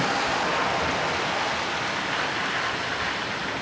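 Steady rain falling during a thunderstorm, an even hiss that eases slightly towards the end.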